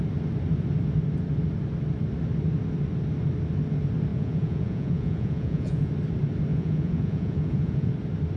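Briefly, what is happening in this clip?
Steady cabin noise inside a Boeing 787-9 airliner in flight: the even rumble of its engines and the airflow past the fuselage, with a faint steady hum over it.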